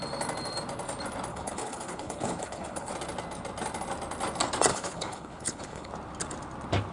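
Hand-operated mechanical level-crossing barriers (PZM2) being lowered: a rapid mechanical rattle of the barrier mechanism as the booms come down, ending in a sharp clunk about four and a half seconds in as they reach the closed position. A few scattered knocks follow.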